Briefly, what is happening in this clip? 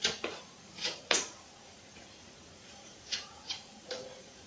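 About a dozen short, sharp clicks and taps at irregular intervals, from hands and a small tool working on a paper-covered cardboard piñata.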